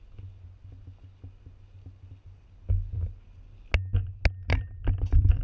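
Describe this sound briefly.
Wind buffeting a bike-mounted action camera's microphone while the mountain bike rolls fast along the trail, with tyre noise and a dense crackle of clicks and rattles over the surface.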